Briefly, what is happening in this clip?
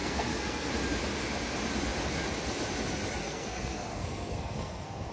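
A JR Central electric local train running alongside the platform, steel wheels on rail with high squealing and ringing tones.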